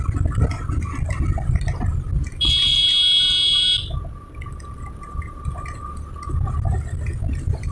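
Wind and engine rumble from a motorcycle riding on a wet road, with a high-pitched horn sounding once for about a second and a half near the middle.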